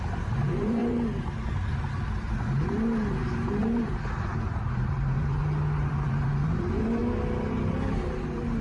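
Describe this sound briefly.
Chevrolet Camaro SS's LT1 V8, fitted with headers and an intake, accelerating hard through the gears, heard from inside the cabin. Its note rises again and again, each sweep cut off by a shift.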